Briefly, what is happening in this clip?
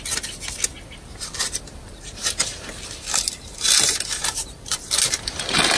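Irregular rustling and scraping handling noise.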